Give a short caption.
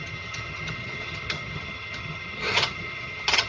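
Electric drill driving a long screwdriver bit to back out a screw in a gas instant geyser's metal casing. Scattered clicks and knocks of the bit and tool come first.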